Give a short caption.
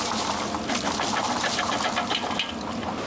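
Kitchen work over a steady hum.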